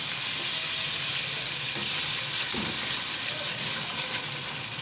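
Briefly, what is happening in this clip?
Mutton liver curry sizzling in its masala in an aluminium karahi, being cooked down to dry off the gravy. A wooden spatula stirs and now and then scrapes the pan.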